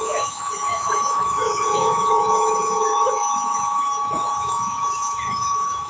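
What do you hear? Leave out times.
Paper pulp egg tray forming machine running.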